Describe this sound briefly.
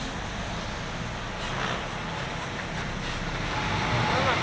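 Coach bus driving past close by, its engine running with a low hum.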